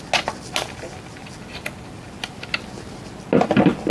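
Light clicks and taps of a hard plastic drone radio controller being handled: a few sparse clicks, then a quick cluster of knocks near the end as it is set down.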